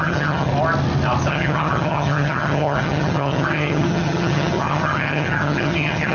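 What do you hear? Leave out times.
Steady low drone of dirt-track race car engines running.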